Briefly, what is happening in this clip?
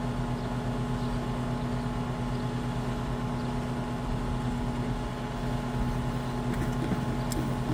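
Sperry rail-inspection truck idling with a steady hum.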